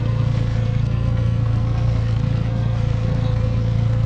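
Boat motor running steadily at trolling speed: a constant low drone with a steady higher hum above it.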